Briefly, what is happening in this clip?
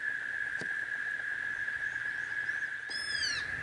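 Steady high-pitched drone of insects, held on one pitch.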